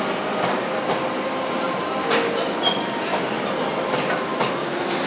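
Container freight train rolling past at a station platform: the steady rumble of the wagons' wheels on the track, with irregular clicks as the wheels cross rail joints.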